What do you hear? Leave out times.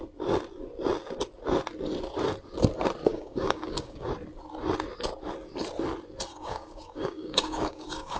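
A person biting and chewing a frosty block of ice: a dense run of crisp crunches.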